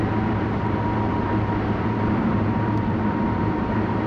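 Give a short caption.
Steady road and engine noise of a car at highway speed, heard inside the cabin, with a low hum and a faint thin whine.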